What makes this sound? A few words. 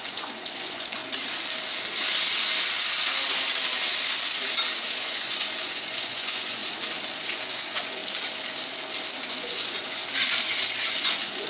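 griddle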